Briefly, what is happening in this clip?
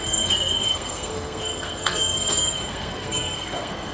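Metallic chiming.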